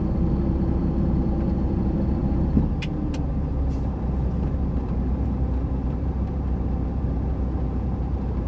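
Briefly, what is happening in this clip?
Sisu truck's Mack E12 480 diesel engine running steadily under a constant load.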